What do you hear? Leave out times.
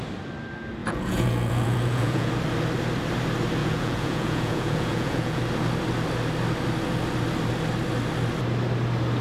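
Dometic Brisk II RV air conditioner running, with its condenser fan and compressor giving a steady loud hum; the compressor has a Supco SPP6 hard start capacitor fitted and is being restarted repeatedly.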